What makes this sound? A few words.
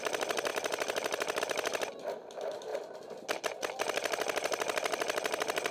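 paintball gun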